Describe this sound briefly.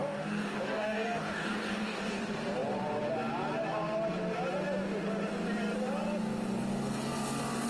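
Several bilcross race cars' engines revving and accelerating hard together, pitches rising and falling.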